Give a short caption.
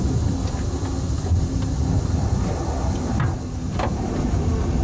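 A low rumbling noise with a handful of sharp knocks and clanks.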